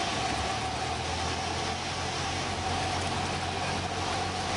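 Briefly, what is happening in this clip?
Cessna 172 Skyhawk's engine and propeller droning steadily, heard inside the cabin on final approach to landing.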